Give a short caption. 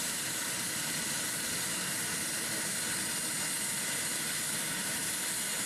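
Airbus H145 helicopter running on the ground with its twin turboshaft engines and main rotor turning: a steady turbine whine and rotor noise.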